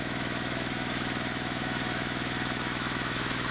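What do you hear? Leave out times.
Kubota two-wheel walking tractor's single-cylinder diesel engine running steadily under load, pulling a trailer of rice sacks through mud.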